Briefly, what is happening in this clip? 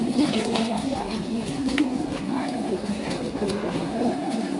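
Many women's voices talking and greeting at once: overlapping, indistinct chatter over a steady hum.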